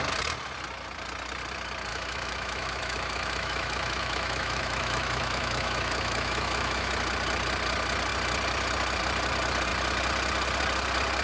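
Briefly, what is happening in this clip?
Cummins diesel engine on a test run.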